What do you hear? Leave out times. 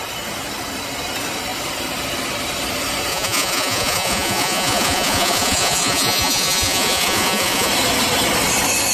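Metal lathe turning a diesel engine cylinder liner, the cutting tool shearing off metal chips with a steady hiss and a high-pitched ring.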